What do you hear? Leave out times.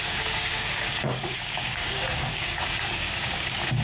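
Butter-and-flour roux for béchamel sizzling in a hot metal frying pan as milk is poured in and stirred with a metal spoon, a steady frying hiss that thickens when the milk goes in. The spoon scrapes the pan and gives a few sharp clinks against it.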